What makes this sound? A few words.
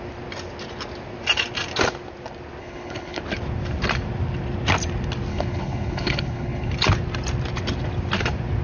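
post-hole digger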